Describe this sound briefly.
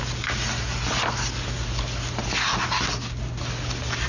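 Glossy pages of a hardback book being turned by hand: a series of papery swishes and light flicks.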